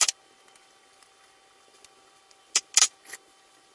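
A few short clicks and knocks of crockery on a stone countertop, a ceramic bowl and a cut-glass plate being handled: one near the start, then a louder double knock about three seconds in as the bowl is set down.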